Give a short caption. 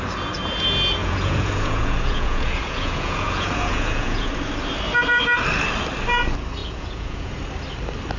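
Town street traffic: vehicle engines and road noise run throughout.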